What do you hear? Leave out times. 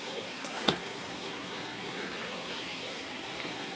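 Steady street traffic noise from passing road vehicles.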